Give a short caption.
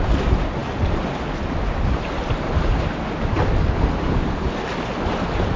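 Small sea waves lapping at high tide, with wind buffeting the microphone as a low rumble.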